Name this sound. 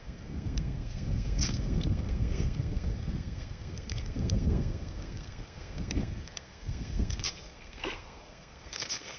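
fire steel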